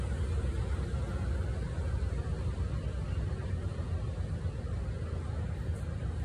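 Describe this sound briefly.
Steady low rumble beside a standing Amtrak Superliner passenger train.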